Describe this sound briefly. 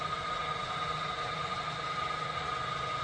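Bridgeport milling machine running steadily, its spindle turning an edge finder, with a constant hum and whine.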